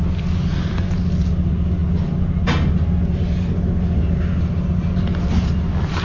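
A steady low mechanical rumble, broken by a brief cut just after the start, with a few sharp clicks or taps about two seconds in and near the end.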